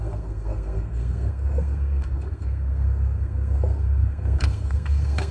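A steady low rumble, with a few sharp clicks from a caulking gun being worked and released near the end as silicone is pressed into a plastic drum's bung hole.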